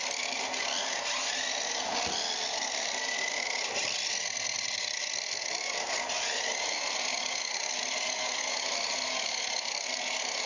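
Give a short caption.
Small electric motor and gears of a Nikko radio-controlled Nissan Skyline toy car, whining steadily as the car drives across a tile floor. The pitch of the whine rises and falls as the throttle changes.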